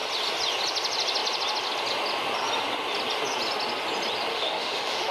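Several Javan bush larks (branjangan) singing rapid trills and quick chirps over a steady background din.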